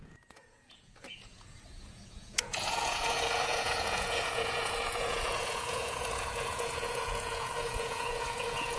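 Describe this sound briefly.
Cheap toy remote-control speedboat's small electric motor and propeller running at speed, a steady high whine over a hiss of water, sinking slightly in pitch.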